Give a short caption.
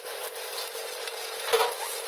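Stick (SMAW) welding arc crackling and sizzling steadily as a bead is run around a 10-inch pipe flange joint.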